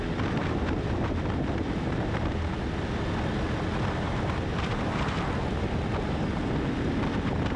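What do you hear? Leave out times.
Loud wind rushing over a GoPro's microphone on a moving motorcycle, with the motorcycle's engine running steadily underneath.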